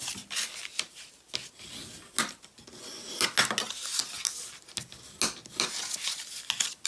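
Scored cardstock being folded and its creases burnished with a bone folder: irregular sharp swipes, taps and paper rustles, the loudest swipes about three and a half and five and a half seconds in.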